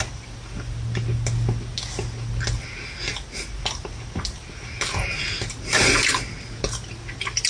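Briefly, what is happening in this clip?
A person faintly chewing a bite of a pretzel-crust Pop-Tart, with small scattered crunches and mouth clicks.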